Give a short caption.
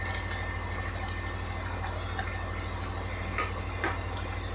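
A wok of vegetable broth simmering, a steady bubbling hiss over a constant low hum.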